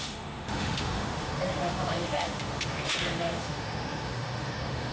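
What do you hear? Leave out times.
Steady low outdoor background rumble with faint scattered clicks.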